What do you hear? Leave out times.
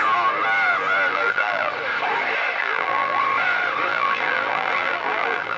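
Distorted, unintelligible voices of other stations received through a Galaxy CB radio's speaker on channel 28. The speech warbles and wavers over a steady hiss and a low hum from the radio.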